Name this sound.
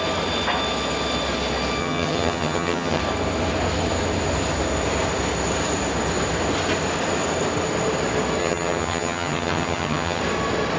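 freight train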